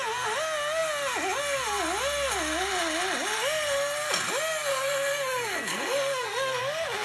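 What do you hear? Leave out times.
Pneumatic die grinder porting an aluminium small-engine cylinder head: a steady high whine whose pitch keeps sagging and recovering as the bit bites into the metal.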